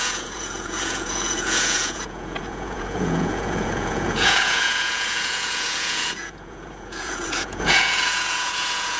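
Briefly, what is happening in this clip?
Band saw cutting a sheet of G10 fibreglass-epoxy handle stock.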